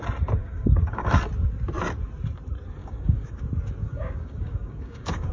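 Honeybees buzzing around an opened barrel top-bar hive, with a few sharp knocks and scrapes of the wooden top bars being handled and shifted.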